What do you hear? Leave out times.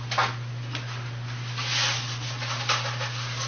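Hands dredging raw chicken cutlets in breadcrumbs: soft crumbly rustles and pats.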